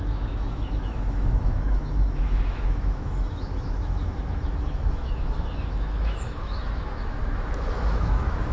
all the mornings of the ... - mar 2 2013 sat
Maribor, Slovenia